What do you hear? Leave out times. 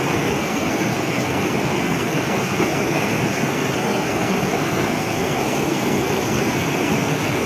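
Mountain stream rushing and splashing over rocks in small cascades.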